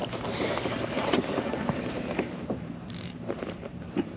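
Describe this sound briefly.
Spinning reel cranked steadily as a fish is reeled in on a bent rod, with small knocks of handling against the kayak.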